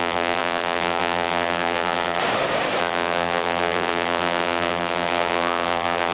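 Steady, echoing din of an indoor swimming pool during a freestyle relay race: crowd cheering mixed with the splashing of swimmers.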